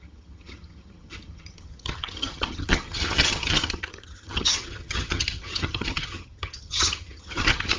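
Close-up crunching and chewing of baked pea crisps, really crunchy, with crinkling of the plastic snack bag. It is fairly quiet for about two seconds, then dense crackling bites and chews follow to the end.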